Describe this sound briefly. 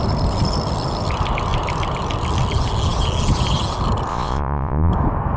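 Wind buffeting the microphone, with the ticking and whirring of a spinning reel being cranked against a hooked fish.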